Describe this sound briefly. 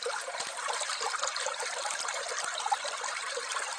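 Shallow mountain stream trickling and babbling over rocks, a steady rush of water with small splashes.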